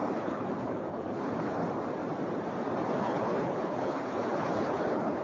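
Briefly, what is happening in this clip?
Small Lake Michigan waves breaking and washing up a sandy beach, a steady wash that swells and eases gently.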